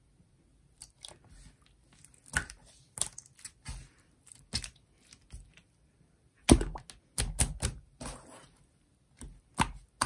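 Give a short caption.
Clear jelly slime being pressed and squeezed by hand, giving irregular sticky clicks and pops in clusters with short pauses between.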